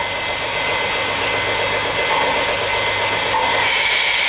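Steam hiss played by the onboard sound system of a stationary O-scale Norfolk and Western Y6b model locomotive. The steady hiss grows louder about four seconds in, over a faint low hum.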